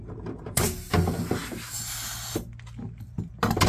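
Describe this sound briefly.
Small metal clicks and knocks of brass air-line fittings and valves being handled and screwed together on an air-bag suspension line, over a steady low hum.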